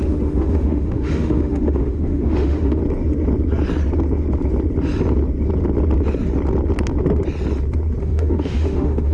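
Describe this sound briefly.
Wind on the microphone of a bike-mounted camera and the rumble of a bicycle rolling over a dirt and grass trail: a loud, steady low rumble.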